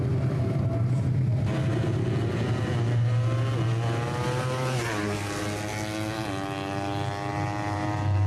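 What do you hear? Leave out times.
Drag-race motorcycle engines revving hard over a steady low drone, their pitch climbing and dropping several times.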